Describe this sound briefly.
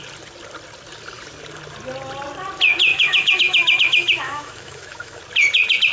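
Kapas tembak bird singing a series of fast, rattling trills.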